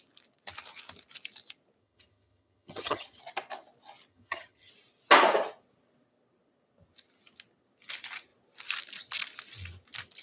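Sealed Bowman baseball card packs in crimped plastic wrappers crinkling and rustling as they are handled and stacked on a wooden table, in short scattered bursts with one louder crinkle about five and a half seconds in. A few soft thumps near the end as the stacks are pushed square.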